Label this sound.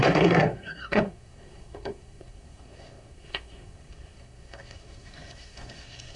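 heat press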